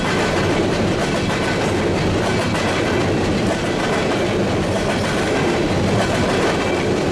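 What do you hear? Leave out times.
Freight train cars rolling past at steady speed, their wheels clattering continuously over the rails.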